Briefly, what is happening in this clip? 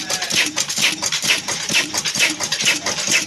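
Old Ruston & Hornsby horizontal stationary diesel engine running steadily, its valve gear and fuel pump making a fast, even metallic clatter over the beat of the engine.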